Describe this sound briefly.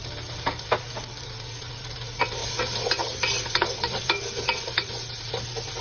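Diced carrots and potatoes frying in hot oil in a pan, sizzling, with the clicks and scrapes of a wooden spatula stirring them. A steady low hum runs underneath.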